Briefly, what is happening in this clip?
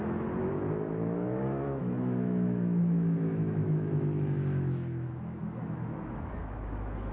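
Road traffic: a steady hiss of passing cars.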